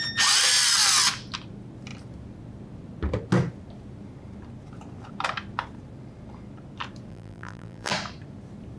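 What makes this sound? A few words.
drill driver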